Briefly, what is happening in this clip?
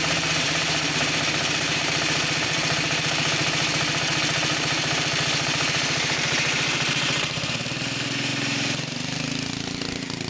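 Air-cooled Lombardini diesel engine on a converted Ransomes lawn mower, running steadily.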